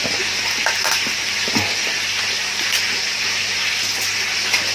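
A few faint clicks and crackles of cooked lobster shell being peeled apart by hand, over a steady background hiss.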